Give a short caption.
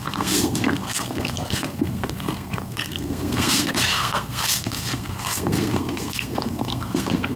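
Close-miked mouth sounds of biting and chewing slices of compressed cotton candy softened by coffee.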